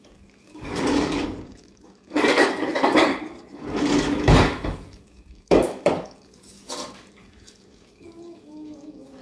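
Kitchen clatter: dishes and utensils handled and set down on a counter, a few separate scrapes and knocks with quiet gaps between, the loudest a sharp knock about four seconds in.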